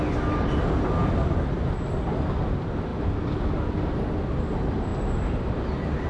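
Steady low rumble of a long metro-station escalator running while riding down it, with a faint hum that comes and goes.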